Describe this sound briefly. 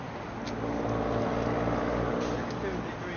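A road vehicle's engine running in street traffic.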